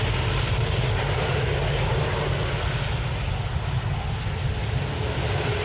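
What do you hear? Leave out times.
Airbus A380-841's Rolls-Royce Trent 900 engines at taxi power as the jet taxis, a steady whine over a low rumble.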